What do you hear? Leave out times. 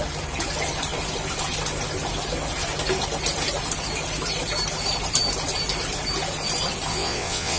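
Aquarium air stone bubbling steadily, with many small bubbles ticking and splashing at the water surface over a steady low hum.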